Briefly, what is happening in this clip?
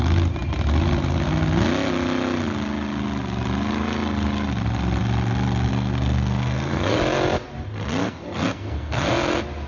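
Monster truck engine revving hard and dropping back, its pitch rising and falling over and over as the truck drives and lifts its front wheels.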